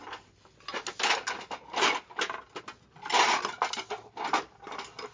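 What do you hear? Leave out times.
Metal tools and a washing machine motor being handled, giving irregular metallic clinks and knocks in scattered clusters.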